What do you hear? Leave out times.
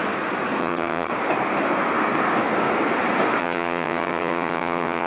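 Toyohashi Railway Mo 780 streetcar running on street track and passing beneath, heard as a steady noisy wash of wheels on rail mixed with road traffic.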